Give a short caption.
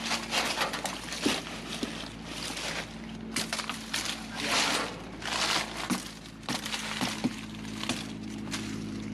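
Machetes hacking through tree limbs and brush: sharp, irregular chops and cracks of snapping wood, with rustling of branches and leaves between them.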